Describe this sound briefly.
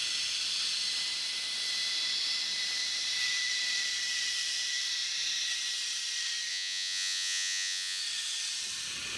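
Zipline trolley running along a steel cable: a steady whirring hiss with a faint whine that drifts in pitch.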